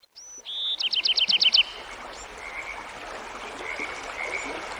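High animal chirps, from a bird or frog: a single rising note, then a quick run of about eight chirps about half a second in. A faint hiss follows, with a few fainter chirps.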